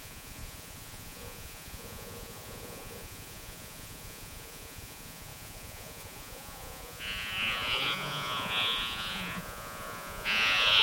Sound effects > Animals
250910 22h44 Gergueil D104 - Brame
Subject : Stag bellowing in Gergueil. Sennheiser MKE600 with stock windcover. P48, no filter. A manfroto monopod was used. Weather : Processing : Trimmed and normalised in Audacity. Notes : Electric poles were close. So there's a slight buzz :/ Other spots we tried didn't have much activity or too much wind.